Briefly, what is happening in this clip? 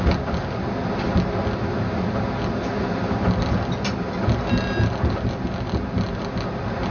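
ČD class 854 diesel railcar running at speed, heard from the cab: the steady hum of its diesel engine over the rumble of the wheels on the rails, with scattered sharp knocks as the wheels cross rail joints and points.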